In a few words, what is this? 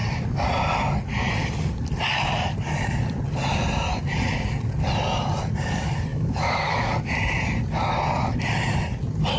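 breathing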